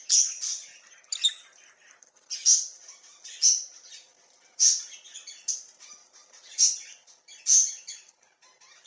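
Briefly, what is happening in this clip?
Budgerigar chirping.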